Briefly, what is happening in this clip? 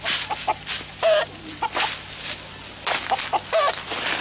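Chickens clucking softly, a string of short separate clucks scattered through, over a faint steady low hum.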